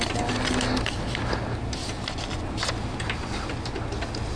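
Scattered light clicks and taps of lottery tickets being handled at a shop counter, over a steady low hum.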